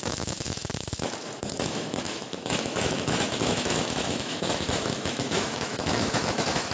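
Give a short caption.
A string of firecrackers going off in a rapid, machine-gun-like run of sharp bangs.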